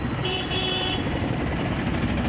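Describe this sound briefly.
Busy street crowd noise: many voices mixed with running vehicle engines, cut by several short high horn toots.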